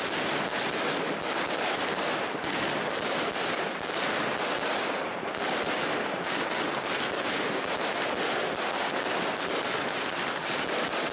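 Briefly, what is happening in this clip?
Zena Gold Box 70-shot firework cake firing in a dense, continuous barrage of shots and bursts overlapping one another.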